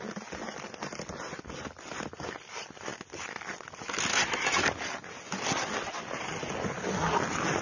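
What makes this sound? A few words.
footsteps in snow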